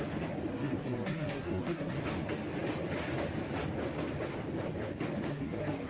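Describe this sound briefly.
Passenger train running at speed, heard from an open coach doorway: wheels rumbling and clacking on the track, with wind.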